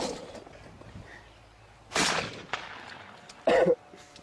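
A shotgun shot about two seconds in, a sharp report that dies away over half a second, after a fainter report at the very start. Near the end comes a brief loud sound of about a quarter second.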